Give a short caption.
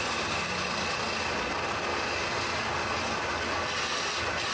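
Electric wood lathe running while a hand-held turning chisel cuts into a spinning wooden baluster.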